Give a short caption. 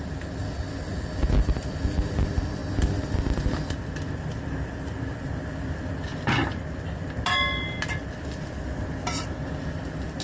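Kitchenware clinking against a stainless steel frying pan.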